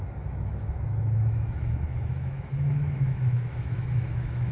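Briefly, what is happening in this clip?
Motor oil pouring steadily from a plastic jug into a funnel in the engine's oil fill, over a low rumble that drifts in pitch.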